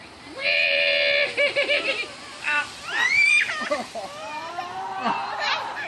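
Young children shrieking and squealing while riding down a slope on a man's back, on a sliding piece of cardboard: one long high cry about a second in, then a sharp rising squeal about halfway through, followed by excited gliding voices.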